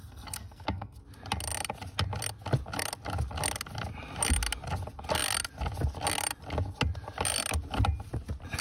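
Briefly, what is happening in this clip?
A ratchet wrench clicking in repeated short strokes, mixed with knocks and rattles of metal and plastic parts, as the clutch pedal assembly is bolted back together.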